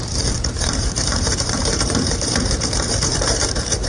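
Hand screwdriver driving a screw through a brass strike plate into a wooden door jamb: a steady rasp of the screw turning, with irregular clicks of the tip and the driver's grip.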